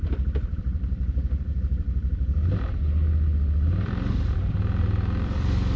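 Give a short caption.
Can-Am X mr ATV engine running and revving in short bursts as the quad is driven up onto a small flatbed trailer, with a few sharp knocks along the way.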